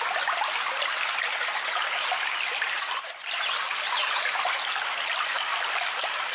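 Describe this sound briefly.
A stream trickling steadily, with small birds chirping over it.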